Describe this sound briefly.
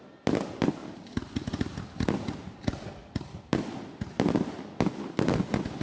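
Aerial firework shells bursting in a grand-finale barrage.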